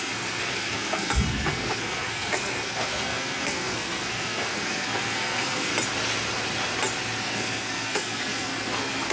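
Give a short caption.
Mallet striking a steel chisel held against the edge of a stone slab, hand-dressing the edge.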